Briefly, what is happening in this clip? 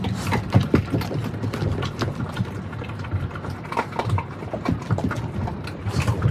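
Mastiffs chewing raw turkey: wet smacking and licking with irregular sharp crunches of bone.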